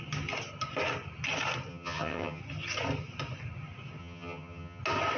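Plastic spatula scraping and knocking against the inside of a black-coated pot, stirring chopped plums in sugar and their own juice. The strokes come irregularly about twice a second, grow quieter in the second half, and a louder clack comes near the end.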